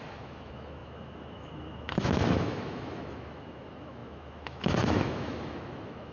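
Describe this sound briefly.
Aerial firework shells bursting in the sky.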